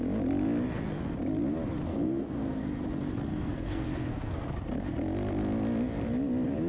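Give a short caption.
Motocross dirt bike engines revving up and down, their pitch rising and falling over and over.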